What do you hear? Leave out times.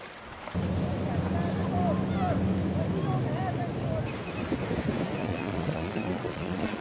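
Short clips of powerboats and motor yachts running through rough inlet water, one after another. Boat engines drone under the rush and crash of waves and spray against the hulls, with wind buffeting the microphone. The mix changes abruptly at each cut.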